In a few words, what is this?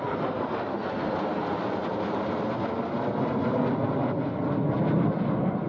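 jet aircraft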